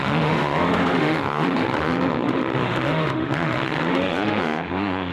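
Motocross bike engines revving hard as the bikes race through a dirt-track corner and accelerate out of it. Several engine notes overlap, their pitch repeatedly rising and falling with the throttle and gear changes.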